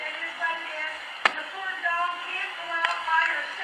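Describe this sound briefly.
A woman in the congregation speaking away from the microphone, her words indistinct, with a few sharp clicks or knocks.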